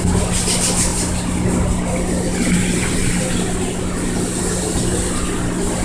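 Reef aquarium's circulation equipment running: a steady pump hum under the sound of moving, splashing water.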